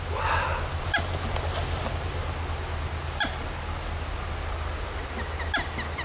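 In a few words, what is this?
rail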